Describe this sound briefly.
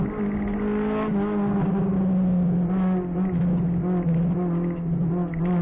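Honda Civic rally car's engine heard loud from inside the cabin, its note sinking slowly as the car slows for a bend.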